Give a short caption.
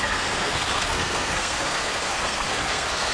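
Rainforest ambience: a steady hiss of heavy rain and falling water, with a few short, faint, high animal calls scattered through it.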